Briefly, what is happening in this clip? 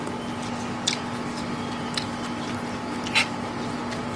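Close-up eating sounds of a man chewing raw papaya leaves and hand-eaten instant noodles: irregular sharp mouth clicks and smacks, with leaves torn now and then. A steady background hum runs underneath.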